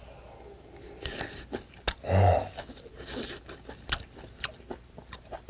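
Close-miked chewing of rice soaked in eel-bone broth, with scattered small mouth clicks and one brief louder mouth sound about two seconds in.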